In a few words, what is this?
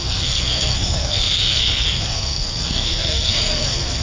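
dove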